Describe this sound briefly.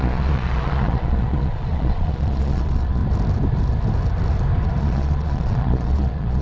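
Road bikes passing with light clicking from their freewheels, and a low hum rising in pitch.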